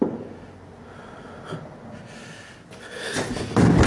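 A single dull knock just after the start, one of a slow, evenly spaced series of knocks. Near the end comes loud rustling and thumping from the phone being handled and swung round fast.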